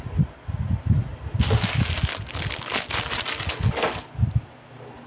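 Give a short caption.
Handling knocks and rustling as a CD is laid in a DVD player's disc tray and the tray closes.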